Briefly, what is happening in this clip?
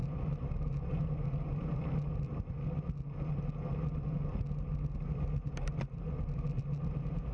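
Steady road and wind noise from travel along a street, with a constant low hum running under it and a few faint clicks.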